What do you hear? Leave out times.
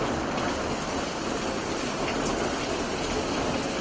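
Steady heavy rain falling in a thunderstorm, with low rumbles of thunder underneath.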